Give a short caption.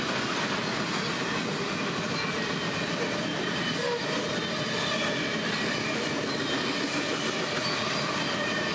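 Freight cars of a mixed freight train rolling steadily past on the rails, with wheels clicking over the track and steady ringing tones over the rumble.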